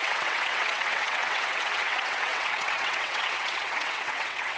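Large audience applauding steadily, starting to die away near the end.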